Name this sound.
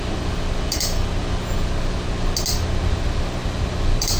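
computer mouse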